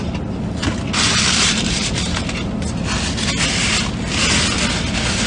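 Paper napkin rustling and rubbing in two bursts, about a second in and again near the end, as a mouth is wiped while chewing a bite of a chicken sandwich, over a steady low hum.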